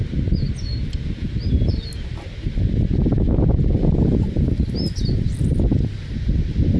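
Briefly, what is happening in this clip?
Wind buffeting the microphone in uneven gusts, with birds chirping faintly in the background.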